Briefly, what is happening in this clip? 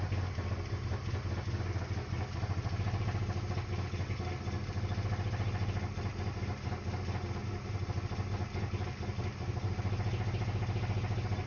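Newly built, tuned two-stroke three-cylinder engine of a 1961 Saab 96 running.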